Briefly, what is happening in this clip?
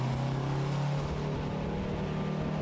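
Semi-truck diesel engine running hard under load on a chassis dynamometer.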